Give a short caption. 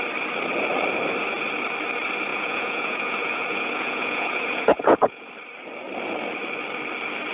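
Steady hiss of an open air-to-ground radio channel, with a few soft swells.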